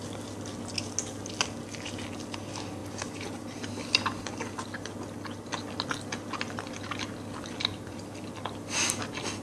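A man chewing a mouthful of pizza sandwich, quiet and irregular with small crackling clicks, a little louder around eight and a half seconds in. A steady low hum sits underneath.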